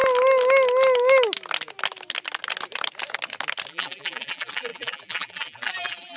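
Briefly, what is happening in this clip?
A small group claps.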